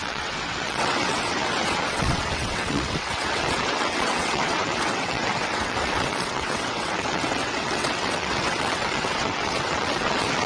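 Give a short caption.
Water pouring over a dam's overflow spillway.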